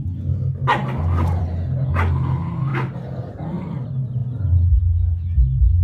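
A dog barking three times, about a second apart, over a low steady drone.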